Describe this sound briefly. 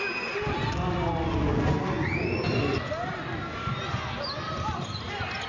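Live basketball game sound on a hardwood court: a ball dribbled, short high sneaker squeaks and a murmur of crowd and player voices.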